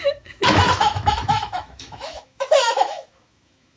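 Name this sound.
baby laughing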